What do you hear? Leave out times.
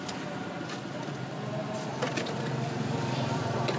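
A motor vehicle engine running steadily at low speed, a low pulsing hum.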